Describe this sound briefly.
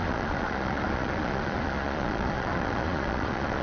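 Steady hum and rumble of a Shinano Railway Class 169 electric multiple unit.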